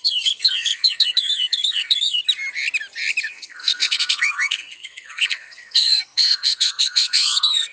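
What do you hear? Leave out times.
A chorus of many small caged songbirds chirping and singing together: quick high twitters and trills overlapping almost without pause, with two brief lulls.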